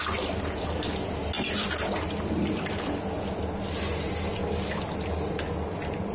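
Steel spatula stirring taro pieces through water in a steel kadhai: liquid sloshing, with sharp clinks of the spatula against the pan at the start and about one and a half seconds in, over a steady light hiss.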